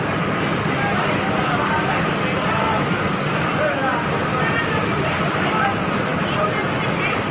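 Steady machine noise of a garment factory floor, a constant hum and hiss, with workers' voices chattering in the background.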